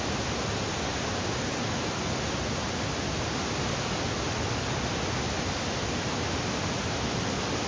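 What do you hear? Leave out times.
Waterfall pouring over a rock cliff into a pool, a steady, unbroken rush of falling water.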